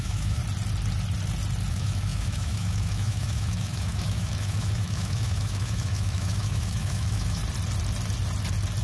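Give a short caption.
Patty pan curry sizzling gently in a frying pan: a steady soft hiss.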